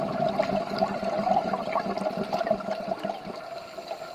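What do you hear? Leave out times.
Scuba diver breathing through a regulator underwater.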